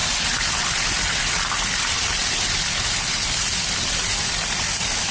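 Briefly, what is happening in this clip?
Koi fish shallow-frying in hot mustard oil in a kadai: a steady, even sizzle.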